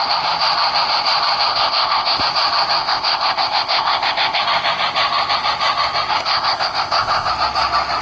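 HO scale model of Frisco 2-8-0 steam locomotive #1630, a Broadway Limited Blue Line engine, playing steam exhaust chuffs through its small onboard sound-decoder speaker: a quick, even beat of several chuffs a second, fading slightly near the end as the locomotive moves away.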